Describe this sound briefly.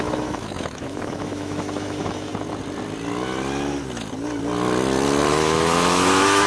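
Motorcycle engine accelerating under load.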